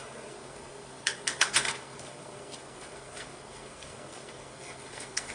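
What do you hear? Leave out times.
Irregular small clicks and light metallic taps as stripped wire ends are hooked around, and worked under, the screw terminals of a small plastic alarm device.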